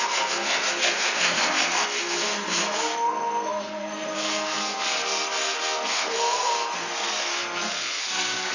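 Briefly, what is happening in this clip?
Scouring pad scrubbing acid-soaked surface rust on a 1967 Lincoln Continental's steel body panel in rapid back-and-forth strokes.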